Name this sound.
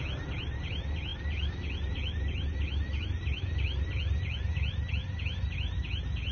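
bulldozer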